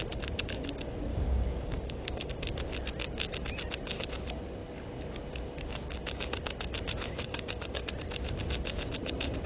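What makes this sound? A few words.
insect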